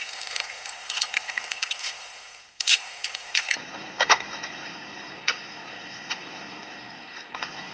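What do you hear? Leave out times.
Precision screwdriver undoing the small screws of an LED light's housing, with screws and tools handled on a silicone work mat.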